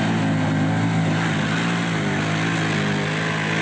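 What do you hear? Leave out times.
Side-by-side UTV engines running under load and revving as the machines churn through a mud bog, the pitch rising and falling with the throttle.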